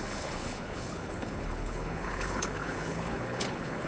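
Steady engine and road noise heard from inside a moving car through a dashcam's microphone, with a couple of faint clicks about two and a half and three and a half seconds in.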